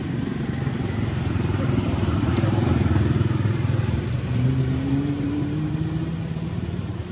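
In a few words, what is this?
vehicle engine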